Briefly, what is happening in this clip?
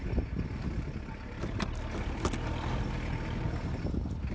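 Old Toyota pickup's engine running under load with heavy rumble and rattling knocks, heard from inside the cab on a rough dirt road, the engine pitch rising and falling a couple of times.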